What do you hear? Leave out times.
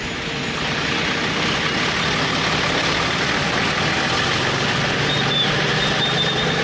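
Heavy diesel earthmoving machinery, an excavator and a dump truck, running steadily as the truck is loaded with soil. The engines drone with slow small changes in pitch.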